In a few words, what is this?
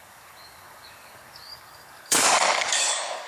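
pistol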